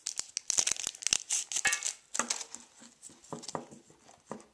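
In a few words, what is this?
foil wrapper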